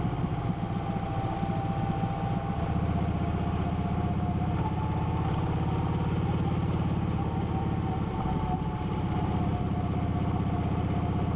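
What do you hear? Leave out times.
Motorcycle engine running steadily while riding at road speed, a low rumble under a thin whine that slowly rises and falls in pitch.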